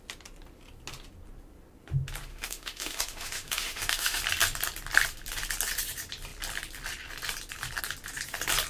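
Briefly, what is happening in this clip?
Foil wrapper of a 2020-21 Panini Mosaic soccer trading-card pack crinkling and tearing as it is opened by hand, with the cards inside handled. Irregular rustles, broken by two short lulls.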